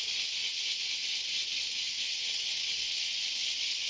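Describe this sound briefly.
Freight train's container wagons running past on the rails.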